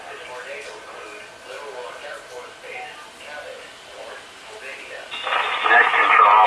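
A 2-metre amateur radio stream playing through computer speakers. Faint voice traffic is heard at first; near the end a much louder transmission opens with a burst of hiss, and a narrow-band voice comes through.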